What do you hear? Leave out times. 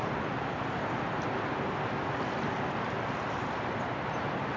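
Steady rushing outdoor noise, wind on the microphone.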